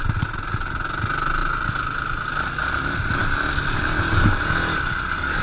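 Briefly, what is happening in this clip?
Sport quad ATV engine running under way and revving up and down as it is ridden.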